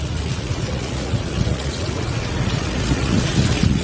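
Motorcycle engine running while riding through a rock cave: a low, uneven rumble with a wash of noise over it.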